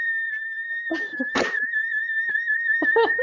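A single very high held note, close to a pure tone, glides up into place and then holds with a slight waver, as a closing flourish to the sung theme. There is a sharp click about halfway, and laughter near the end.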